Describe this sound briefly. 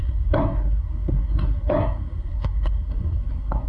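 Chef's knife cutting through a fresh apple and knocking down onto a cutting board: four firmer knocks, with lighter ticks and clicks of the blade between them, over a low steady hum.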